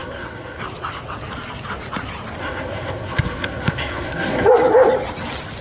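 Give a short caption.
Golden retrievers, puppies among them, barking and yipping.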